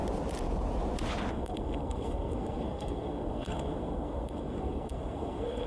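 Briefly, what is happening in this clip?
A few sharp clicks.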